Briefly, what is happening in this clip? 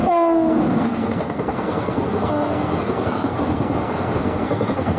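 WAP7 electric locomotive's horn.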